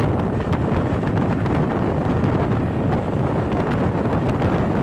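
Wind buffeting the microphone of a moving motor scooter, with engine and road noise underneath.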